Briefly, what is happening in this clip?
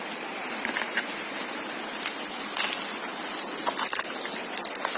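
Steady high-pitched insect chirring.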